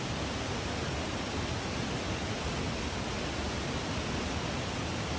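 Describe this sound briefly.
Steady rush of water over rocks in a mountain stream and waterfall.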